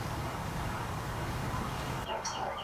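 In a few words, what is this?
bird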